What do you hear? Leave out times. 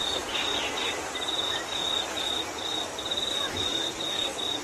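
An insect trilling: one high, steady tone chopped into rapid pulses.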